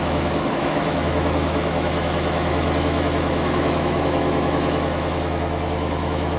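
Ford Mustang's 5.0 Coyote V8 idling steadily just after a cold start, heard from inside the cabin.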